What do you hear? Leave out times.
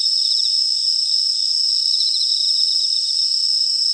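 Night chorus of singing insects: several high, steady trills ringing together without a break.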